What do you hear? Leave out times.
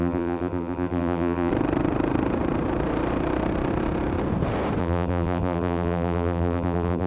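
Honda Tornado 250 single-cylinder motorcycle engine running under way through an aftermarket exhaust, with wind buffeting the microphone.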